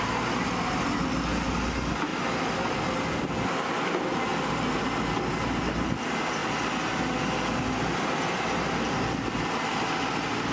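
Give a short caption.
Diesel engine of a Samsung wheeled excavator running steadily while it loads dirt into a dump truck, its low rumble strengthening and easing as the machine dumps, swings and digs.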